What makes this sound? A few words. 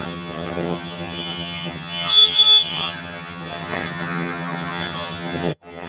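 vehicle horn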